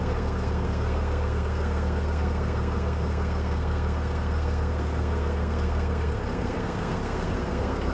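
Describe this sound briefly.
Engine and road noise inside a work vehicle's cab as it drives.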